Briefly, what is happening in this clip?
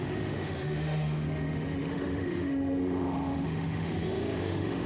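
Engine and road noise of a moving vehicle heard from inside its cab: a steady low engine hum whose pitch rises and falls with speed, over tyre and wind noise.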